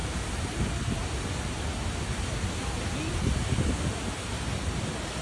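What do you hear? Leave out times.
Horseshoe Falls at Niagara Falls pouring over the brink close by: a loud, steady rush of falling water, heaviest in the low end.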